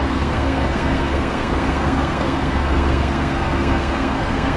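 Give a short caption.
Pickup truck engine idling steadily, a low even hum.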